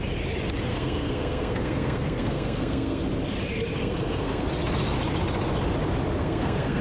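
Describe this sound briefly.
Sodi rental kart running at speed, its engine note wavering as it goes through corners, with road and wind noise on the onboard camera.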